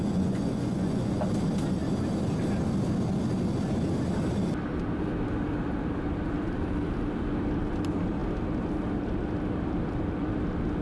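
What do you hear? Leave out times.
Steady, loud cabin noise of an airliner in flight, an even rush with plenty of hiss.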